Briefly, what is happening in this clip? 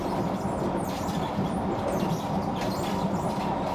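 Singapore MRT train running along the line, heard from inside the carriage: a steady rumble of wheels on rail with a constant hum.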